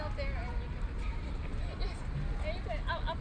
Chiang Kai-shek Memorial Hall, Taipei - Tourists
Square entrance, Sony PCM D50+ Soundman OKM II